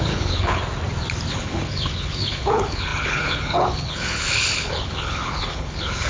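Chickens clucking with a few short calls a second apart near the middle, and high little chirps scattered throughout; a single sharp click sounds about a second in.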